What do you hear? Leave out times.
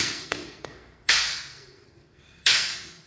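Bamboo shinai strikes in kendo sparring.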